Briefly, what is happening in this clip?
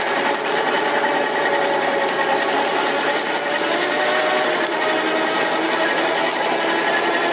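A 7.5-inch gauge box cab locomotive running along track: a steady rapid mechanical clatter of wheels and running gear, with a thin drive whine that slowly rises in pitch as it gathers speed.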